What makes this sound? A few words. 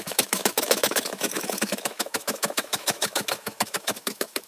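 digging tool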